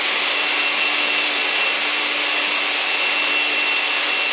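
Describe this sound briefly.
Arco ZPF beam saw running between cuts.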